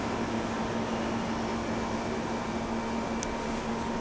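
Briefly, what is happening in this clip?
Subway station ambience: a steady low mechanical hum with a constant tone.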